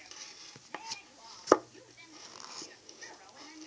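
A sharp click about a second in, then a louder single sharp knock a little before the middle, over faint scuffing.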